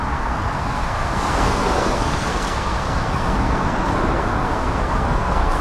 Newcastle upon Tyne, UK - Underpass from Exhibition Park below A167
Recording made in underpass from Exhibition Park below A167. Sound of cars traveling along road above. Rainy August night around 10pm.
10 August 2016, 22:00